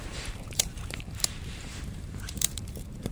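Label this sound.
clicks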